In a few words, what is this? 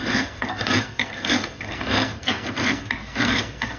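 wood rasping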